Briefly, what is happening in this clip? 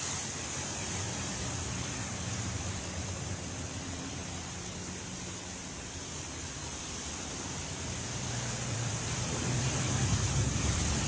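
Floodwater rushing and surging along a street, a steady loud wash, with the engines of a truck and cars driving through the water.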